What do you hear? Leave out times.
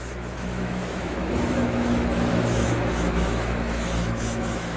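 Cloth rag rubbed back and forth along the steel blade of a sanggot knife in repeated scraping strokes.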